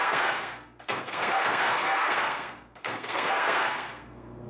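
Heavy steel sliding door slamming shut again and again, a loud metallic crash about every two seconds, each one a rushing clatter that dies away over about a second.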